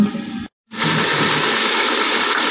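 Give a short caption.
Chicken pieces sizzling and frying with onions in an aluminium pot, stirred with a wooden spoon that knocks and scrapes against the pot now and then.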